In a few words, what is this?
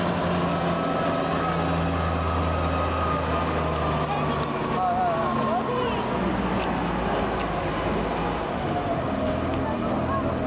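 container handler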